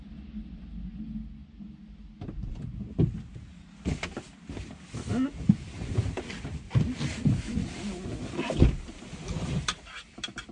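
Thumps, knocks and clicks with clothing rustle as a pilot climbs into the cabin of a parked, engine-off Robinson R22 helicopter and settles into the seat. The sounds begin a couple of seconds in and grow busier about four seconds in.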